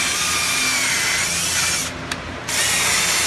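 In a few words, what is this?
gas torch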